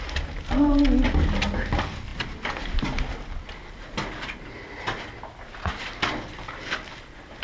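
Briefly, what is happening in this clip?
Indistinct voices of people in narrow stone tunnels, with footsteps and scattered clicks and knocks.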